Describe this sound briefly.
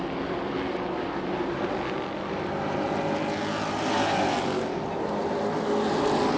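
Pro Truck race trucks' engines at racing speed around a short oval, the pack's engine note swelling and falling in pitch several times as trucks pass the stands and fade down the straight.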